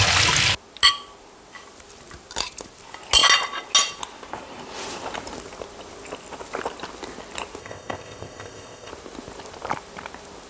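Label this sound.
boiling water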